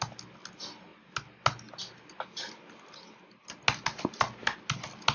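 Typing on a computer keyboard: scattered key clicks, then a quicker run of keystrokes about three and a half seconds in.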